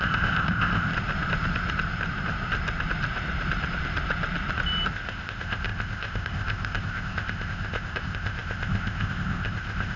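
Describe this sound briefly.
Wind noise on a skydiver's body-worn camera microphone during descent under an open canopy.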